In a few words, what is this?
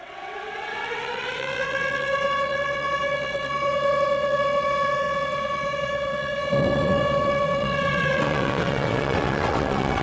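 siren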